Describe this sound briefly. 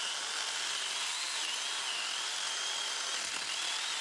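Saker cordless mini chainsaw running.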